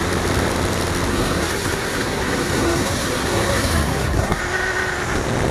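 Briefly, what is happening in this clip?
Airflow rushing over a slope-soaring model glider, picked up by its onboard key-fob camera, with low steady hums that step in pitch now and then.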